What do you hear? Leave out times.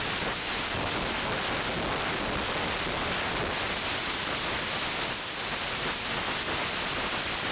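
Loud, unbroken hiss-like noise from the microphone of a camera mounted on a rider going down a dirt trail. The noise swamps any other sound, which is why the recording is unusable.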